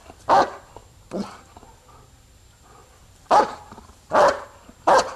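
A German Shepherd barking: three barks in quick succession, a pause of about two seconds, then three more.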